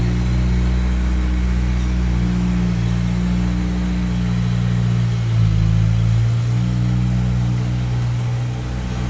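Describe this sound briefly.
Diesel engine of a small Komatsu crawler bulldozer running steadily under load as it pushes sand, with a dump truck's engine running as it tips its load.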